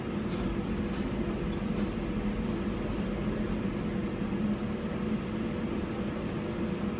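Subway train running, heard from inside the car: a steady rumble with a low, even hum.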